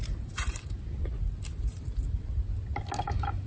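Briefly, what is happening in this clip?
Knife cutting and scraping at a fire-starter stick on a wooden log: scattered sharp clicks and short scrapes.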